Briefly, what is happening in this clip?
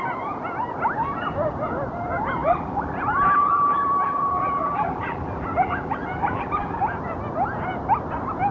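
A pack of coyotes yipping and howling together: many overlapping, wavering calls.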